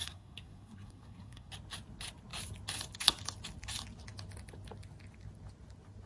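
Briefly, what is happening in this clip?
A rabbit biting and chewing a piece of raw apple.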